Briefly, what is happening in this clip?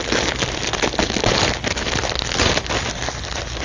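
Clear plastic bag crinkling as it is handled and opened.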